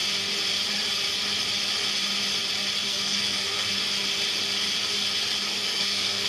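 Small electric food mixer motor running steadily at full speed, mixing a chocolate mousse mixture: an even whir over a low motor hum.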